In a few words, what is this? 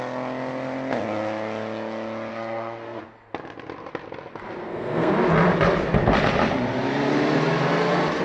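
rally car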